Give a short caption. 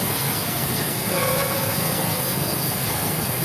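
Forest ambience: a steady chorus of insects with a fast pulsing high trill, with scattered short bird chirps.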